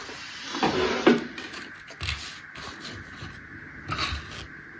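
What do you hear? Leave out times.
Small clicks and knocks as a model tractor is handled, with short whirs of a small electric gear motor.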